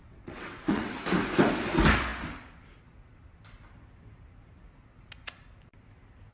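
A plastic laundry basket carrying a cat sliding and bumping down wooden stairs: a rushing, scraping clatter of about two seconds with several thumps, stopping suddenly. A few faint clicks follow.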